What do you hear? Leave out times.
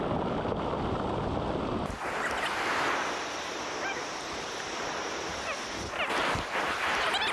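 Ocean surf washing and breaking on the shore, with wind on the microphone.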